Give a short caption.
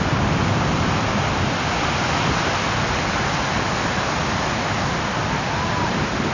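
Pacific surf washing onto a sandy beach, a steady rush of noise without a break.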